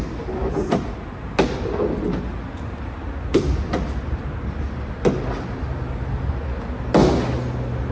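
Sharp, irregular taps and knocks from a hard card tool and hands working against the rear hatch glass and its trim while window tint is pressed in, about seven in all, the loudest about six and a half seconds in. A low steady hum runs underneath.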